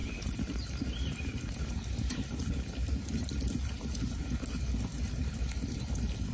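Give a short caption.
Wood campfire crackling.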